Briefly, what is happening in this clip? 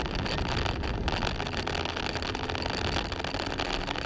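Racing kart engine running at low, gently rising and falling revs on a slow in-lap, with a steady rush of noise underneath, as heard from a camera mounted on the kart.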